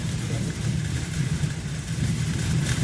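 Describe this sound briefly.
A loud, steady, engine-like rumbling drone with a hiss above it.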